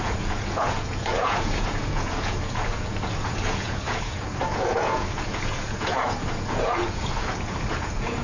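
A spatula stir-frying pork in panang curry paste in a wok, making a handful of separate scraping strokes.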